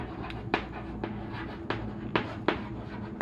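Chalk writing on a chalkboard: a string of sharp taps and short scratches as letters are stroked out, irregularly spaced, over a faint steady low hum.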